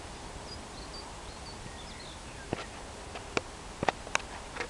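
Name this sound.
ambience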